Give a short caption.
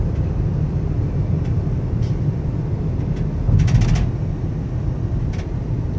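Car interior noise while driving in traffic.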